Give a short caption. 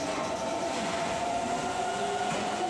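Meitetsu 3500-series electric train pulling away from the platform. Its VVVF inverter and traction motors whine in several tones that rise in pitch as it gathers speed, over the rumble of the wheels.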